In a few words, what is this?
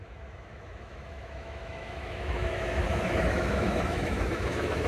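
freight train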